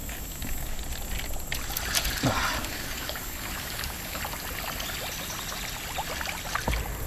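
Water trickling and lapping around a kayak as a paddle is dipped and worked beside the hull, with scattered small splashy clicks. A short exclamation ("Ah") about two and a half seconds in, and a low rumble near the end.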